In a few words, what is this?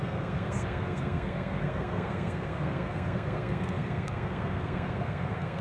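ambient noise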